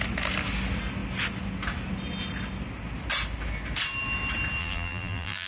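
Scattered metallic clanks and clinks of steel hand-cart parts and bolts being handled during assembly. One knock past the middle rings briefly.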